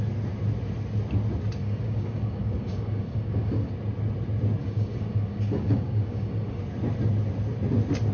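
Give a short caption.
Running noise heard inside a moving train car: a steady low rumble of the wheels on the rails with a constant low hum, and a few brief clicks.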